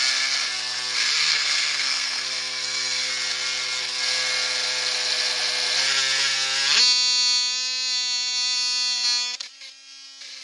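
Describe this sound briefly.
Craftsman V20 cordless oscillating multi-tool run at a lowered speed, its wood-and-metal blade cutting through steel nails driven into a board: a loud buzzing whine.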